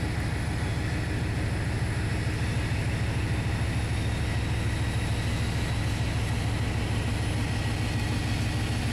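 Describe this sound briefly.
Class 56 diesel locomotive's Ruston-Paxman 16-cylinder engine running with a steady, fast pulse.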